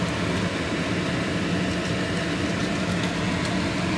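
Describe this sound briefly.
Steady mechanical hum of a small motor running.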